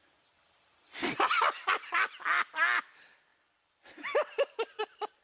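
Black bear, just hit by an arrow, bawling out of sight: a loud drawn-out call with a few breaks, then a string of short quick calls about four seconds in.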